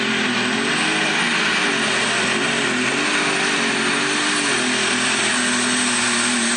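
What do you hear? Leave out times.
Super stock pulling tractor's multi-turbo diesel engine running hard under load.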